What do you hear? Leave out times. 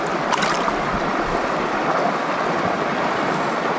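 Shallow, rocky river running steadily, with scattered short splashes and knocks close by as a freshly caught brook trout is handled in a landing net and let go into the water.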